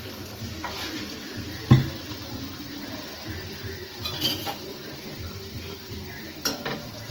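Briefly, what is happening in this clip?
A pua pitha of jaggery batter sizzling and bubbling as it deep-fries in hot oil in a metal kadai.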